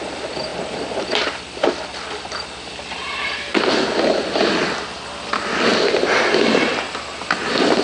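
Skateboard wheels rolling on a wooden mini ramp in repeated passes, with sharp clacks of the board and trucks striking the ramp; the loudest clack comes about three and a half seconds in, and more follow near the end.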